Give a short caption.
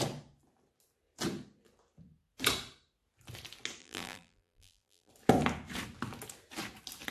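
A large mass of old slime mixed with clay and small beads being squished by hand: first some irregular squishing.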